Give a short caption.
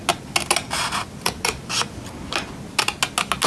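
Small craft scissors (Stampin' Up! Paper Snips) cutting thin card stock: irregular short, sharp snips and clicks, faint and close.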